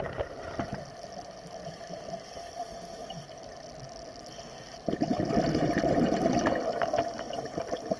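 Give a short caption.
Scuba diver's regulator exhaling underwater.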